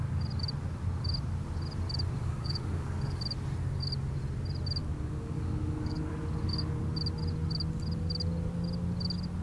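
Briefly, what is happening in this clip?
Shoreline evening ambience.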